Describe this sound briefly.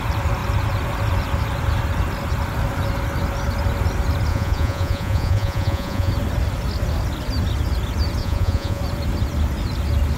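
Distant jet airliner engines at low power as the plane taxis away down the runway.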